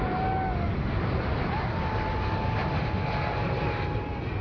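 Boeing 777X's twin GE9X turbofans at takeoff thrust as the jet lifts off and climbs away: a loud, steady jet roar.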